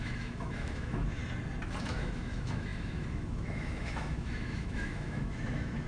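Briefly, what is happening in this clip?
A man breathing hard, with short forceful breaths through the nose, as he works through squat upright rows with gallon jugs. Under it is a faint steady room hum.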